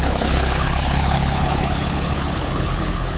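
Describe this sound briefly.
Road traffic: vehicle engines running and passing, with a steady low rumble and road noise.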